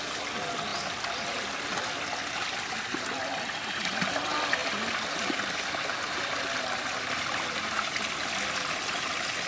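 Muddy rainwater running steadily down a shallow ditch and pouring through a plastic mesh basket, a continuous trickling flow.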